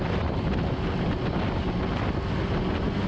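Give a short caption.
Dune buggy engine running at road speed, with heavy wind rush on the microphone.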